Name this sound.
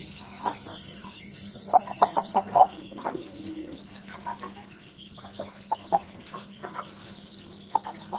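chicken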